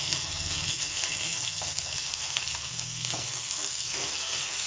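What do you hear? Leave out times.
Sliced onion and garlic sizzling in oil in a nonstick wok.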